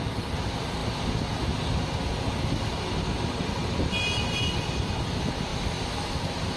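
Steady low rumble of diesel construction machinery engines running, with a brief high beep about halfway through.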